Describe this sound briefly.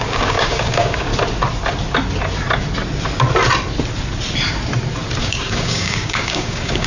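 Hand-cranked Sizzix Big Shot die-cutting machine and the handling of thin steel dies and cardstock at it: scattered small clicks and ticks and light rustling over a low hum.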